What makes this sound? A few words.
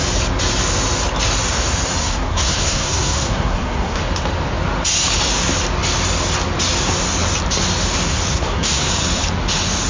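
air gun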